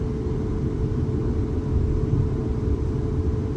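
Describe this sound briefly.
Inside a Class 450 Desiro electric multiple unit under way: a steady low rumble of the wheels and running gear on the track.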